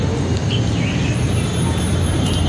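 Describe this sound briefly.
Steady outdoor background noise.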